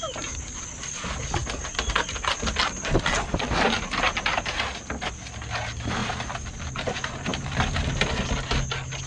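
Basset hounds scrambling and running on a wooden deck after a flirt-pole lure, with flip-flop footsteps: an irregular clatter and scuffing of paws and feet on the boards.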